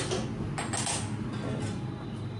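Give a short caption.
Steel kitchen utensils being handled on a counter.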